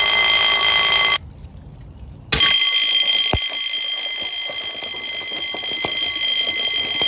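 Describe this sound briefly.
Electric fire-sprinkler water-flow alarm bell ringing continuously, the sign that a sprinkler head has opened and water is flowing.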